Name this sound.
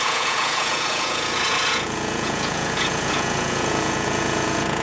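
scroll saw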